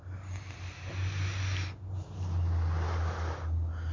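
A long drag through a box-mod vape, an airy hiss of about a second and a half, then after a brief pause a long breathy exhale of the vapor cloud, all over a steady low hum.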